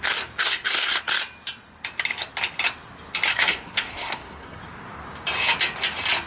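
Ryobi 18-volt impact driver given several short bursts to snug the bolt on a steel chain link gate fork latch. From about one and a half seconds in, the metal fork latch clinks and rattles as it is swung up and down by hand, with a second cluster of clinks near six seconds.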